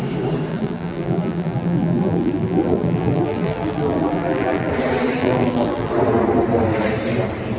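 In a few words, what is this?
traffic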